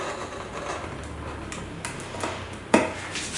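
Scalpel blade drawing along the edge of heat-shrink covering film on a balsa fin, trimming it: faint scratching with a few light ticks, and a sharper click about three seconds in.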